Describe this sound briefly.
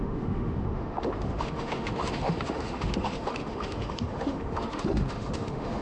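Water washing against a fishing kayak's hull.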